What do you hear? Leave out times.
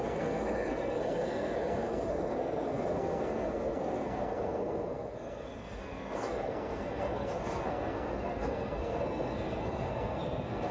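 New York City subway trains of R62A and R142 cars moving through the station, a dense steady rumble of steel wheels on rails with brief faint wheel squeals.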